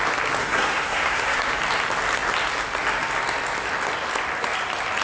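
Live studio audience applauding steadily.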